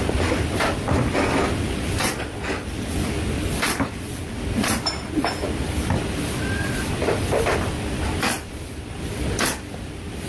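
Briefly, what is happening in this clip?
Pneumatic nail gun firing nails into wooden panels.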